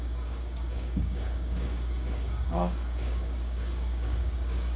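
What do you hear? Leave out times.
Kitchen handling sounds.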